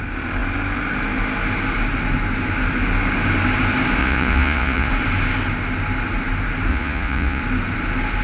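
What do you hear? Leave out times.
Motorcycle running on a dirt road, heard from a helmet-mounted camera, with wind noise and road rumble over the engine.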